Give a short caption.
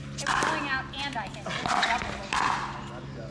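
Pickleball paddles hitting a hard plastic pickleball during a doubles rally.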